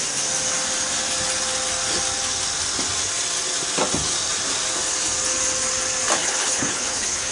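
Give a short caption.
Roomba robot vacuum running on a hardwood floor.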